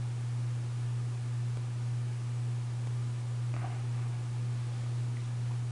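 Loud, steady low electrical hum that does not change, with a faint tick about three and a half seconds in.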